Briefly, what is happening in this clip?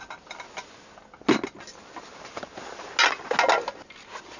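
Aluminium folding camp table being unfolded and set up: scattered clicks and metallic clinks.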